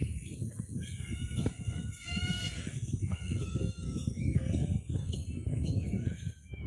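Many birds calling at once, short arched chirps overlapping one after another, over a steady low rumbling noise.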